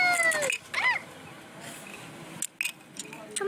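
A child's high voice making a long drawn-out, meow-like cry that rises and falls, then a shorter one. A couple of sharp clicks follow near the end.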